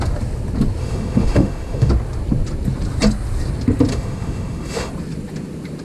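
Wind rumbling on the microphone in an open fishing boat, with irregular knocks and clunks from the boat and gear. The loudest knocks come about two and a half and three and a half seconds in.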